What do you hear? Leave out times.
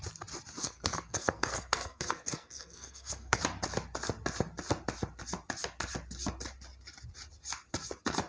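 Tarot deck shuffled by hand.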